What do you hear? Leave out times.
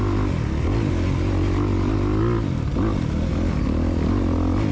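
Off-road motorcycle engine running continuously under a rider, its pitch rising and falling as the throttle is worked.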